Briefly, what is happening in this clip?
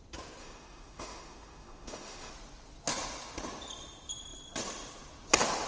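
Badminton rally.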